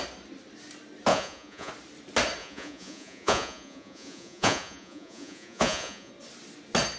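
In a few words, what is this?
axe chopping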